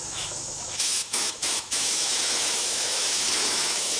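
Compressed-air gravity-feed spray gun with a 1.5 mm nozzle spraying water-based urethane paint onto a test piece. About a second in come three short trigger bursts of hiss, then a steady spray hiss of about two seconds. The paint is spraying normally through the gun.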